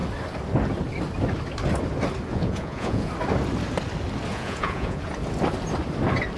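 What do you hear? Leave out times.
Wind buffeting the microphone: a steady rushing hiss broken by frequent sharp crackles and pops.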